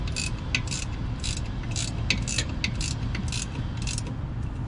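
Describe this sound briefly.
Hand-tool work on a fire pump's bearing housing.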